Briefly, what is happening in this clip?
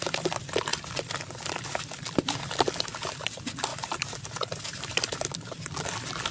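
Wet sand-cement clumps squeezed and crumbled by hand in a plastic tub of water: a steady stream of gritty crackles mixed with water sloshing and splashing.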